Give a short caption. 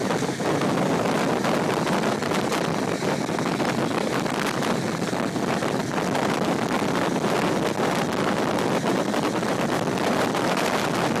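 Wind buffeting the microphone over the steady rush of a speeding motorboat and its churning wake.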